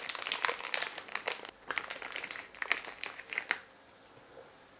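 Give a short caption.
Plastic piping bag crinkling in several bursts as soft spritz-cookie dough is spooned into it.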